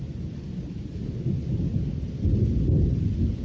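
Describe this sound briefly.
Thunder.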